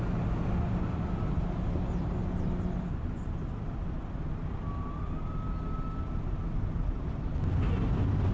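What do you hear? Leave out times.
Steady low rumble of motor vehicles.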